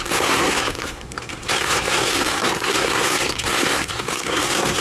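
Clear plastic garment bag crinkling as it is handled and pulled open, with a few sharp crackles along the way.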